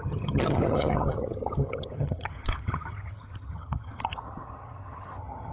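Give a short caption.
Seawater gurgling and sloshing around a camera in the surf as it goes under and back above the surface.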